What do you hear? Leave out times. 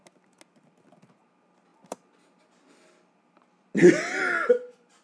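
Computer keyboard typing.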